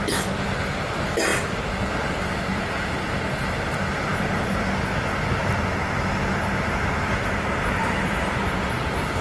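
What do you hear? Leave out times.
Alex regional train running along the track.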